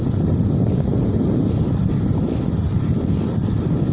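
Wind buffeting a phone's microphone outdoors: a loud, steady, low rumble with no pitch to it.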